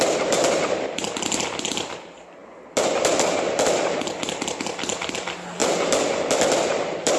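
Aerial fireworks going off: a sudden loud shot right at the start and three more about two and a half, five and a half and six and a half seconds in, each followed by a dense stream of small crackles as the bursts spread.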